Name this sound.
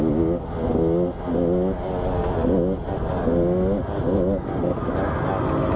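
motorcycle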